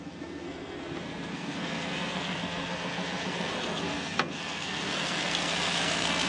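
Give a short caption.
Mercedes M113 5.0 V8 with a Garrett G40-1150 turbo idling steadily, with the exhaust valve opened.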